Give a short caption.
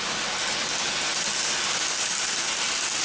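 N-gauge model trains running on layout track: a steady, fine rain-like clatter of small wheels on the rails.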